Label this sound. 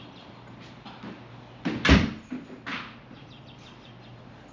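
car door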